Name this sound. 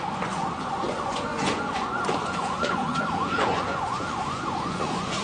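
siren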